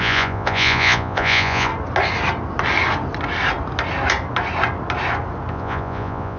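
Repeated rubbing strokes across wet decal transfer paper on a motorcycle fuel tank, working the soaked paper so it lets go of the vinyl. The strokes come roughly two a second and stop about five seconds in.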